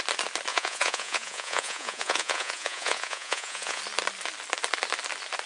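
Rain falling steadily, with many close, irregular drops tapping.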